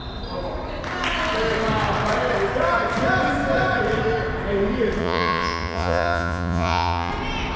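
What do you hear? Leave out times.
A basketball bouncing on a hardwood gym floor amid the overlapping voices and shouts of children and spectators, echoing in a large hall.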